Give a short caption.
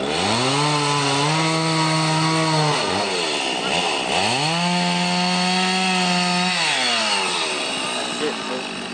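Two-stroke chainsaw running and cutting into a wooden log.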